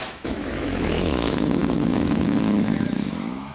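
A long, low fart lasting about three seconds, swelling and then trailing off.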